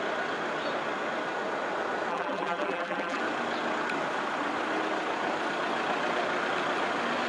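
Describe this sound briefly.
Level crossing warning alarm sounding steadily while the red lights flash, over a continuous rumble.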